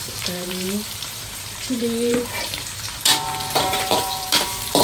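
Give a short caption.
Metal spatula clinking and scraping against an aluminium wok while sliced lemongrass, shallots and garlic sizzle in hot oil.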